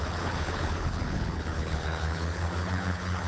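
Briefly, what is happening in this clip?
Talon quadcopter's four 360 KV brushless motors spinning 17x5 carbon-fibre propellers, a steady loud drone heard close from the onboard camera.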